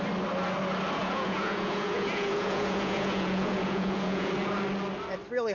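A pack of four-cylinder mini stock race cars running around a paved oval short track, a steady engine drone holding one pitch, which cuts off suddenly about five seconds in.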